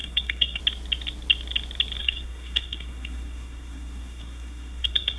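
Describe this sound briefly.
Bat echolocation calls made audible by a Batseeker 4 bat detector, heard as rapid trains of clicks.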